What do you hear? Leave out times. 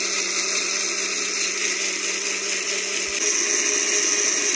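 Panasonic countertop blender's small grinding jar switched on, running steadily at speed as it grinds chilies and other spices into a paste.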